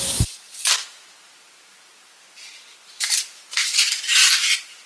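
Kraft paper sleeve rustling and crinkling as it is handled and a dip pen is slid out: a brief crinkle about half a second in, then a few more short rustles between three and four and a half seconds in.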